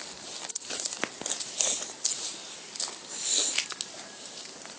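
Hurried footsteps crunching and scuffing on a gritty dirt lane, with irregular clicks and rustling close to the microphone.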